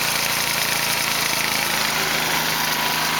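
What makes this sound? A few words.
small engine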